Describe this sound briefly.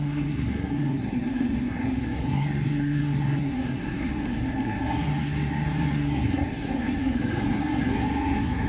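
Single-deck bus engine idling steadily, with a steady low hum and a fainter higher whine that wavers in pitch. It grows gradually louder as the microphone comes up close alongside the bus.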